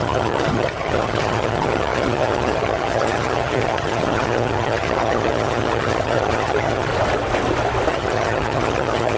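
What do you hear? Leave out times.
Water lapping and splashing steadily against a dock, a constant watery rush.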